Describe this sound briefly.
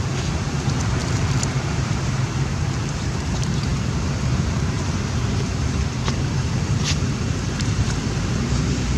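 Steady low outdoor rumble, with three short bouts of high-pitched chirping.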